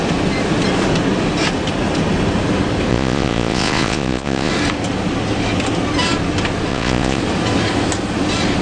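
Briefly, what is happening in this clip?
Vehicle driving along a rough snow-covered track, heard from inside: steady engine and road rumble with frequent short knocks and rattles as it jolts over the bumps.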